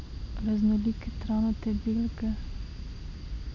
meadow poems, Piramida, Slovenia - red
meadow, spoken words, grass ears, wind, crickets, traffic noise from afar